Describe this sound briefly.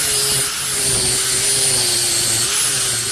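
Handheld electric angle grinder running as it grinds the top of a steel railroad rail, a fairly quiet whine that wavers and dips in pitch several times.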